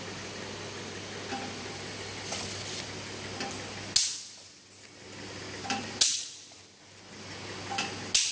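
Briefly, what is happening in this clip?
Automatic flat-surface labeling machine running.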